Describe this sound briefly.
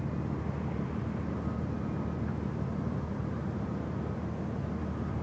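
Steady low engine drone of a passing general cargo ship.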